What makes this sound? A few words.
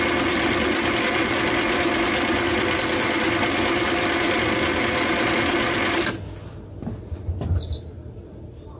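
sewing machine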